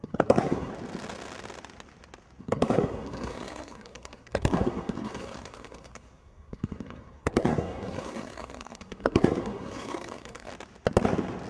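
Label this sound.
Roman candle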